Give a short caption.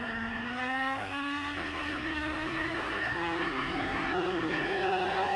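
BMW S1000RR's inline-four engine heard from on board at racing speed, over wind rush.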